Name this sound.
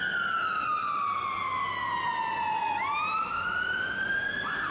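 siren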